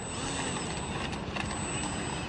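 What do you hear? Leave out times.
Motor and propeller of a North Star RC seaplane blipped several times in short rising-and-falling whines.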